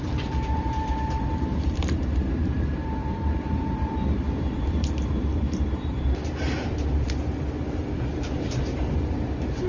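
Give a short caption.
Passenger train running, heard from inside the carriage: a steady low rumble with a steady hum, a few faint intermittent whines and scattered clicks.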